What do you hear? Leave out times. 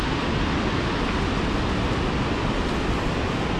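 Wind buffeting the microphone: a steady rushing rumble, heaviest in the low end, with no other distinct sound.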